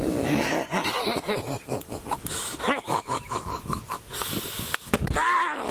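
A man making wordless, frantic vocal noises, his pitch jumping up and down and breaking off every moment, mixed with short sharp clicks and crackles.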